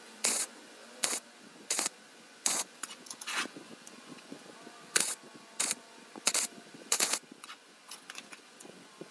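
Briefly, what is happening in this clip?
MIG welding torch laying a run of quick tack welds, joining a thin steel sheet to a hollow steel frame.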